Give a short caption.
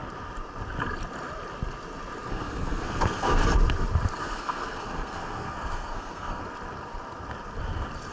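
River water running and splashing around a kayak, with wind noise.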